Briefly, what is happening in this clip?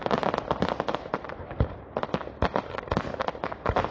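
Aerial fireworks display: a dense, unbroken barrage of shell bursts and crackling effects, with many sharp bangs overlapping throughout.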